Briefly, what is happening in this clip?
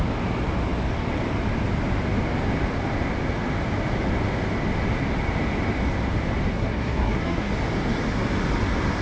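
Steady traffic noise.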